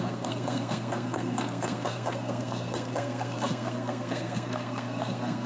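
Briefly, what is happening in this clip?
Lop-eared rabbit chewing a cracker close to the microphone.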